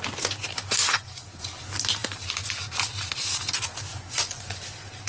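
Plastic photocard binder sleeves crinkling and rustling as pages are turned and cards are handled, with irregular sharp snaps, the loudest about half a second in and again past the middle. A faint steady low hum runs underneath.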